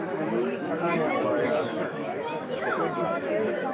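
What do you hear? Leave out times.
Many people talking at once: steady overlapping chatter of a crowd, with no single voice standing out.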